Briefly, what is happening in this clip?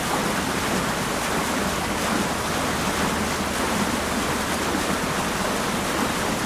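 Tiered fountain splashing steadily: water pours from the upper bowl into the basin below while a bubbling jet churns in the pool.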